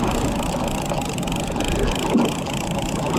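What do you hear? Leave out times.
Steady wind and water noise on a small open fishing boat, with a few brief sharper sounds.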